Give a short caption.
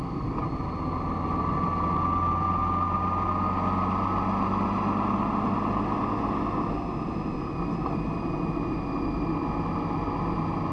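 A vehicle's engine running steadily, its pitch drifting slowly up and down.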